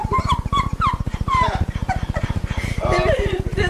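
A small dog whimpering in several short, high whines during the first two seconds, over a steady low buzz.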